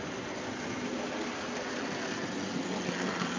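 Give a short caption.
OO gauge model steam locomotive and coaches running on the layout track.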